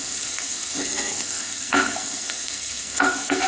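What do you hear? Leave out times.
Wooden spatula stirring and tossing vegetables and sprouted mung in a hot non-stick wok, over a steady sizzle from the pan with the gas just turned off.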